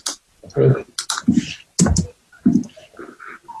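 Several sharp computer clicks, some in quick pairs, over the first two or three seconds, made while clicking to advance presentation slides, with faint low sounds between them.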